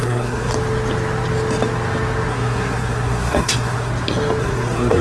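A handful of small, sharp clicks and taps as a piece of driftwood is handled and set down among lava rocks and moss in a glass terrarium bowl, the loudest pair about three and a half seconds in, over a steady hum.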